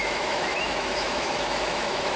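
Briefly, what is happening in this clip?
Steady rushing of a jungle stream over rocks, with a constant high insect whine and a few short bird chirps now and then.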